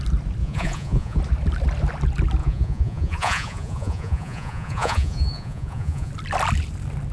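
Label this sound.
lake waves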